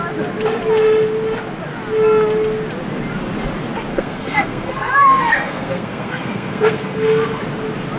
Playground noises
Play-ground, kid, playing, children, playground, school, kids, swing, child, kindergarten, yelling